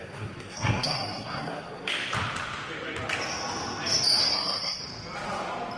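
Live basketball game sound in a gymnasium: sneakers squeaking on the hardwood court, loudest a little past the middle, a basketball bouncing, and voices echoing in the hall.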